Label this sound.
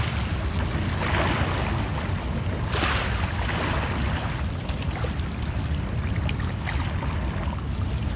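waves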